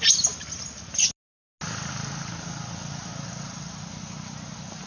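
Baby macaques squealing sharply, several short high cries in the first second or so while they wrestle. After a brief cut to silence, a steady low rumble fills the rest.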